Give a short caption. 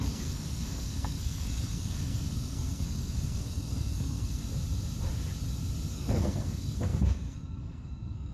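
Inside a Class 72 electric multiple unit on the move: a steady low rumble from the running gear and traction equipment, with a few faint steady tones and scattered clicks from the track.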